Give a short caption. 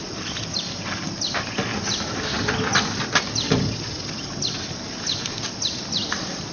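A steady high insect drone throughout.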